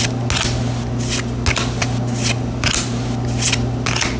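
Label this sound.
trading cards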